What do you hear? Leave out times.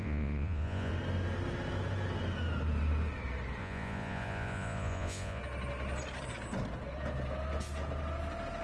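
Scorpion automated side-loader garbage truck running, a steady diesel drone under the whine of its hydraulics as the arm works a cart.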